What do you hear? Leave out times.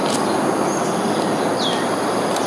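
Outdoor ambience: a steady high-pitched insect chorus over an even background hiss of distant noise, with short bird chirps here and there.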